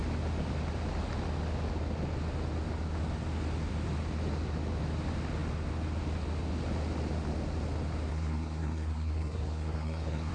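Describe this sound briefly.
Steady drone of a Cessna 172's piston engine and propeller, with wind rushing over the microphone.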